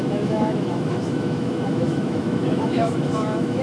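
Jet airliner cabin noise on final approach: a steady roar of the engines and rushing air, with a steady droning tone running through it.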